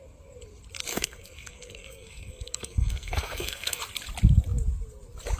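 A small hooked fish splashing at the surface near the bank while it is reeled in on a spinning reel, the splashing coming in bursts. A few loud low thumps are heard, the loudest about four and a half seconds in.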